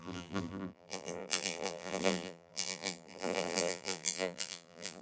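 Allen key tightening the bolts on a steel rotisserie stand: quick, irregular metallic clicks and short scrapes as the key is turned and reset in the bolt heads, with a brief pause about half a second in.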